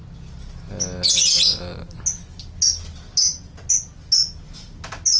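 Caged canaries chirping: one louder, fuller call about a second in, then short high chirps repeating about twice a second.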